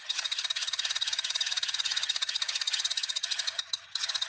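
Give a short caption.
Plastic toy pistol firing: a rapid, steady rattle of clicks with two brief breaks where the trigger is let go.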